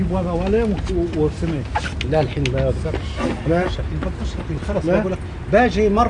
Prinzenallee, Soldiner Kiez, Wedding, Berlin, Deutschland - Prinzenallee, Berlin - In front of OKK
Prinzenallee, zwischen OKK und dem benachbarten Shop: Diskussion über notwendige Reparaturen an einer Leuchtreklame in Form einer Wasserpfeife.
Berlin, Germany, 10 November 2012